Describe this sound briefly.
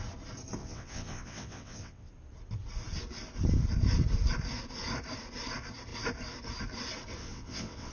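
Hand scraping along a painted window frame in quick, continuous strokes.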